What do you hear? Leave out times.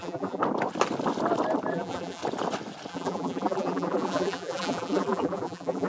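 Steady splashing and sloshing of water at the side of a small boat, where a hooked sturgeon thrashes at the surface as it is brought to the net.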